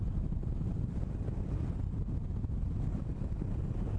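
Wind rushing over the microphone of a motorcycle rider at road speed, with the Harley-Davidson Iron 883's air-cooled V-twin running underneath, steady throughout.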